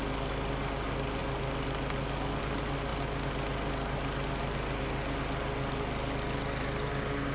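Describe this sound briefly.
Toro TimeMaster walk-behind lawn mower engine running steadily at mowing speed while cutting grass low.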